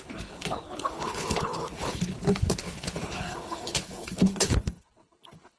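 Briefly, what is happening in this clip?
A flock of 25-week-old brown laying hens clucking while they peck at feed, with many small taps and clicks.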